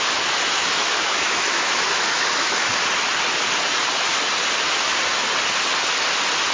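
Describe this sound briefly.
Waterfall pouring down a rock face close by: a loud, steady, unbroken rush of water.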